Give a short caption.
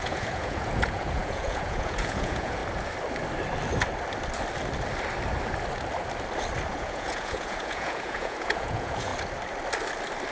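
Shallow stream water rushing steadily through a small drop-riffle sluice, with scattered light clicks and taps of gravel as it is scooped from a plastic bucket and fed into the sluice.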